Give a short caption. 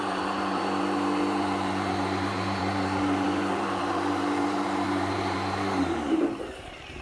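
Harbor Freight Chicago Electric dual-action polisher with a 4-inch orange foam pad running steadily at a constant speed, compounding a painted fender panel.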